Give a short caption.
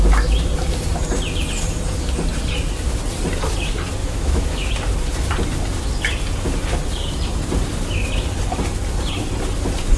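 Small birds chirping in short repeated calls over a low steady rumble.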